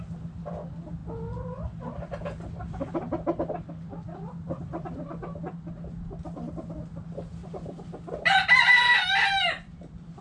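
Backyard hens clucking in short, repeated calls, then a rooster crows once near the end, the loudest sound, lasting a little over a second. A steady low hum runs underneath.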